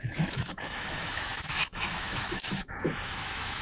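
Typing on a computer keyboard: a run of irregular, quick key clicks.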